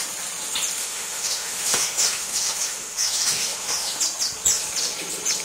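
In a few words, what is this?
birds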